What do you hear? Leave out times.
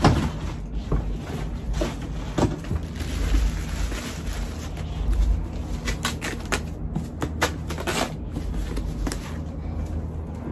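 Plastic wrapping crinkling and rustling as it is handled and pulled open, with irregular small clicks and knocks from items being lifted out of a cardboard box.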